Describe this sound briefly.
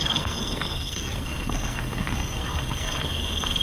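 Night insects chirping.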